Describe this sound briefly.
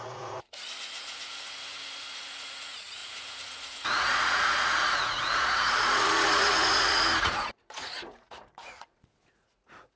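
Power drilling in steel.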